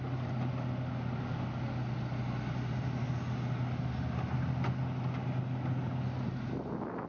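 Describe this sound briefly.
Diesel engines of a Hitachi Zaxis 520 hydraulic excavator and a Komatsu HM400 articulated dump truck running steadily as the excavator loads the truck.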